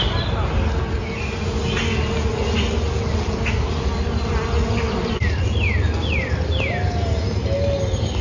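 Honeybee colony buzzing steadily over open hive frames, a low even hum. A bird chirps in the background, three quick falling chirps between about five and seven seconds in.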